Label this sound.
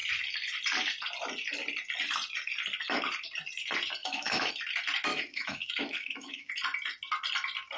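frying oil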